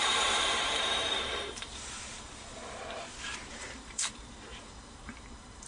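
A long draw through a Limitless RDTA vape tank on a fired coil: a steady airflow hiss with coil sizzle that fades out about two seconds in. A soft exhale and a couple of small clicks follow.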